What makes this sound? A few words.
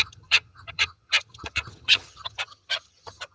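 chukar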